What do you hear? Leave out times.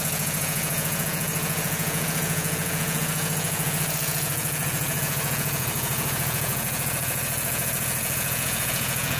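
2013 Vespa GTS 300 Super's single-cylinder four-stroke engine idling steadily, with an occasional light click.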